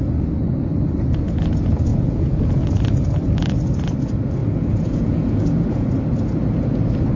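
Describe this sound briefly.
Steady low rumble of a moving car's engine and tyres on the road, heard from inside the cabin.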